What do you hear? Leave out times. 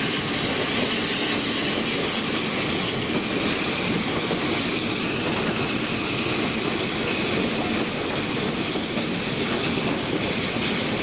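Cab noise of GWR Hall class 4-6-0 No. 6990 Witherslack Hall under way, a steady rush and hiss of steam, wheels and wind.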